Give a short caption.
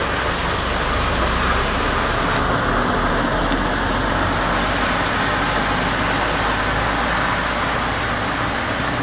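Heavy rain falling steadily in a thunderstorm.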